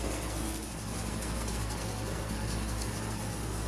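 Steady low mechanical hum with an even drone, like a motor running nearby.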